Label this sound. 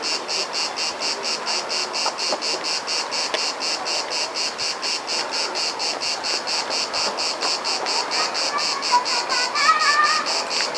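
cicada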